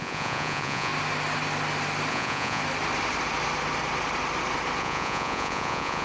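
Diesel coach engine idling: a steady low hum under broad engine noise.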